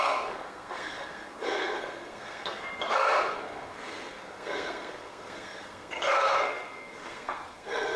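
A woman breathing hard and loudly under exertion, in rhythm with repeated dumbbell squat-to-press reps. The strongest breaths come about every three seconds, with softer breaths between them.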